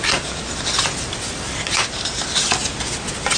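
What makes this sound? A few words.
playing cards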